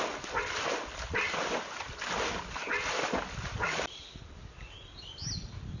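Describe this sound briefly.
Muddy water being bailed out of a ditch with a metal bowl.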